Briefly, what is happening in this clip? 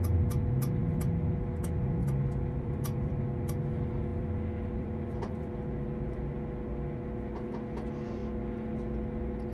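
Light, irregular clicks and scrapes of a small hand tool working a fiddle's wooden body.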